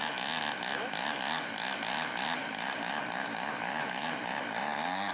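Desert Aircraft DA-120 twin-cylinder two-stroke gas engine of a giant-scale model aerobatic plane running hard while the plane hovers nose-up. Its pitch rises and falls over and over as the throttle is worked to hold the hover, with a brief dip near the end.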